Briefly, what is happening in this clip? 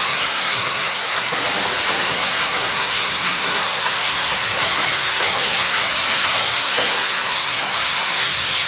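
Water splashing and churning in a plastic paddling pool as a gorilla spins and stomps through it, a continuous hissing wash of spray.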